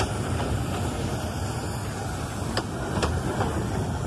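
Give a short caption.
A narrow-gauge passenger train drawing into the station and its coaches rolling past.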